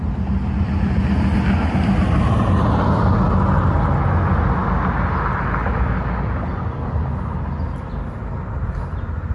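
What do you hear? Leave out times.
A vehicle passing by.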